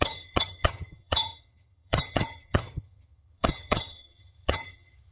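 A run of sharp metallic clanks and clinks, about eleven in four quick clusters, each leaving a brief ring at the same pitches: metal objects being knocked together and set down on a hard surface.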